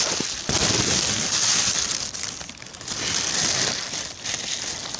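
Crinkly rustling and crunching close to the microphone in a few uneven bursts, the loudest about a second in: handling noise as the phone is moved about over snow and a hand holding a small fish.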